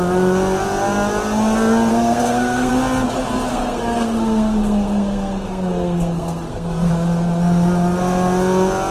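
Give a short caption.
Race car's Bourne-built engine heard from inside the cabin, running hard at racing revs.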